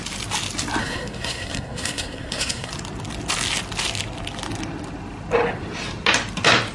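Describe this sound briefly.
A small clear plastic bag crinkling and rustling in the fingers as it is handled, in irregular bursts.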